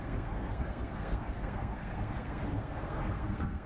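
Loud, steady low rumbling background noise with no speech; the source is not shown.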